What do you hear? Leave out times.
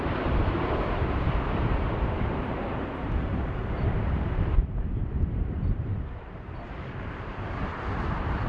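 Jet noise of a Boeing 787-8's Rolls-Royce Trent 1000 turbofans as it passes low on approach and touches down: a loud, continuous rush with a faint whine that glides in pitch, under gusty wind buffeting the microphone.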